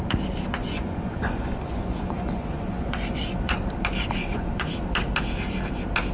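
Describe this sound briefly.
Chalk writing on a blackboard: faint strokes with irregular sharp taps as the chalk meets the board letter by letter.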